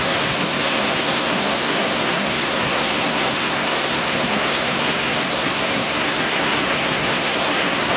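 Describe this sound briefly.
Stream water cascading over rock ledges in small waterfalls: a steady, unbroken rush of whitewater.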